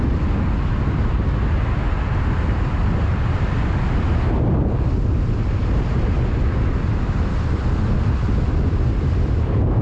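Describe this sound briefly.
Wind rushing and buffeting over the microphone of an electric scooter ridden fast downhill, mixed with tyre and road noise. Steady and loud, with the highs thinning briefly a few times.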